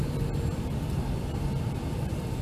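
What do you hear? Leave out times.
Steady in-cabin roar of a Boeing 757-200 on approach, heard from a window seat beside the wing: the drone of its Rolls-Royce RB211 turbofans blended with airflow noise over the fuselage, with a faint steady hum on top.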